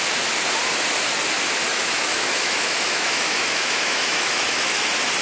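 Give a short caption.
Large waterfall cascading over rock: a loud, steady, unbroken rush of water.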